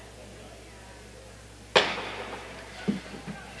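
A starting gun fired once to start a 1500 m race: a single sharp crack about two seconds in, with a short ringing tail.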